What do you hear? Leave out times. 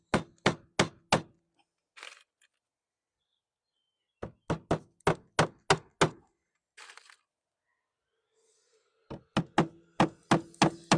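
Claw hammer driving nails through a lead sheet into a plywood cheek.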